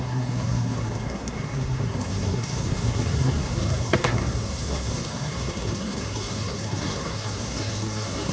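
Raw chicken pieces frying in hot oil in a karahi: a steady sizzle that grows louder about two and a half seconds in as the pieces are stirred with a spatula. There is a low steady rumble underneath and a single sharp tap about halfway.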